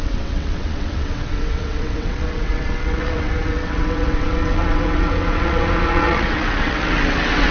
Via Franca, Trieste, Italy - at night
9 September 2013